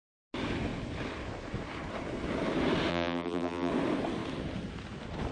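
Wind rushing over an action camera's microphone as a snowboard rides down a piste, with the board scraping and sliding over the snow. The noise cuts in suddenly about half a second in and then runs on with a slowly rising and falling level.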